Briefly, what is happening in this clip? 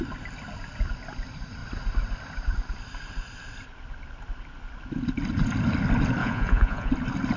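Scuba diver breathing underwater.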